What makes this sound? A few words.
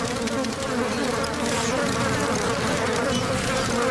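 insect swarm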